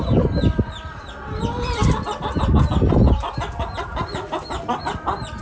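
Aseel hen cackling in two louder bouts, about half a second and two and a half seconds in. It is the throaty pre-laying cackle that the keeper takes as a sign she will soon start laying. Small birds chirp rapidly and steadily behind it.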